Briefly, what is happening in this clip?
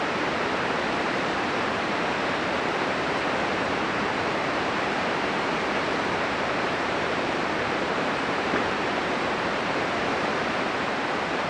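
Glacial meltwater river rushing steadily, an even unbroken noise of fast-flowing water.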